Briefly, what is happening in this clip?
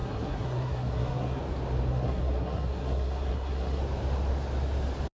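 River current running fast over a shallow stony bed.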